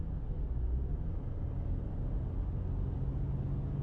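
Chevrolet Trailblazer's 2.8-litre four-cylinder turbo diesel running under way, heard from inside the cabin as a steady low hum with road noise.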